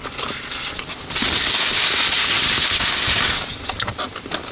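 Rustling and crackling of a paper and cardboard fast-food snack box being handled for about two seconds, followed by a single sharp click.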